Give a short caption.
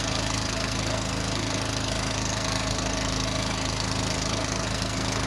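Van-mounted drain jetter's engine and high-pressure pump running steadily at a constant pitch while the jetting hose clears a blocked gully drain.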